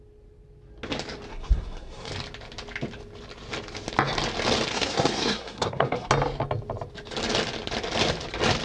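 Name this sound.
piping bag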